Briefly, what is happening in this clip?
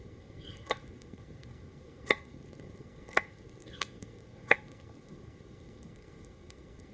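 Knife cutting carrot into rounds on a wooden cutting board: sharp knocks of the blade striking the board.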